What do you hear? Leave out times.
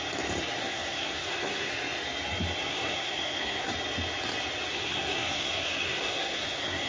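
Electric hand mixer running steadily, its twin wire beaters whipping thick cream in a glass bowl.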